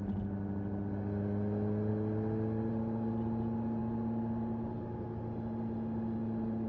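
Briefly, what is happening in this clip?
Kawasaki H2 SX SE's supercharged inline-four with an Akrapovic exhaust, heard from on board while cruising at steady revs.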